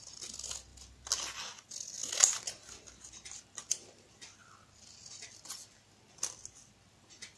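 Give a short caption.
Scissors cutting paper in a series of short snips, with light clicks and paper rustling between cuts.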